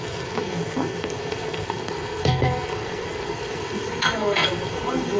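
Meat frying in oil in a stainless-steel pressure cooker, sizzling steadily while chopped onion is added, with a wooden spoon scraping and knocking against the pot. There is a sharp knock about two and a half seconds in and a short run of scrapes near the end.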